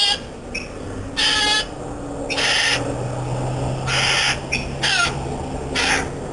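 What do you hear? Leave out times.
Currawong calling repeatedly.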